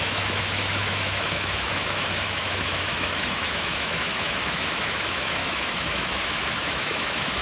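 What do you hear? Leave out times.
Water pouring steadily down a small rocky waterfall and splashing into the pool below, a constant rushing hiss.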